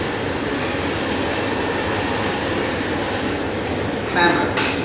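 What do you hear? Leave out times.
Claw hammer striking a wooden board on a workbench: a couple of light knocks.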